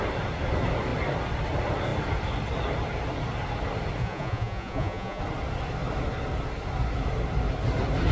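Subway train running on an above-ground section, heard from inside the carriage: a steady low rumble of wheels on the rails.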